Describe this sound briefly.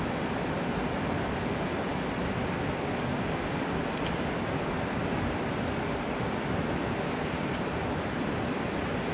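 Steady rush of water pouring down a concrete dam spillway and churning in the fast river below it.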